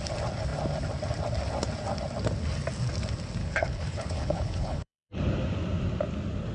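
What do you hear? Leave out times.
Diced onions, garlic and ginger sizzling as they fry in coconut oil in an aluminium pot, stirred and scraped with a wooden spoon, with a few sharp knocks of the spoon on the pot.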